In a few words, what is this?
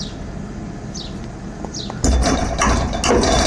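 coal scoop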